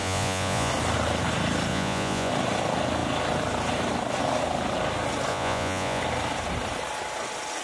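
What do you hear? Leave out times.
ADAC Airbus H135 rescue helicopter running with its twin turbines and main rotor turning.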